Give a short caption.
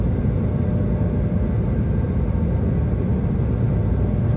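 Steady cabin noise of an Embraer 175 regional jet, heard from a window seat over the wing: a low rumble of airflow and its two GE CF34-8E turbofan engines, with a faint steady hum above it.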